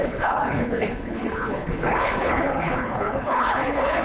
Via S. Serafino da Montegranaro, Ascoli Piceno AP, Italia - Indiana Tones -CECI 3A
Soundscape Project at school. In classroom. Ambient. Edirol R-09HR